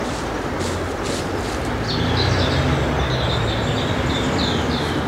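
Small birds chirping in a run of short calls over a steady outdoor hiss, with a faint low engine rumble underneath.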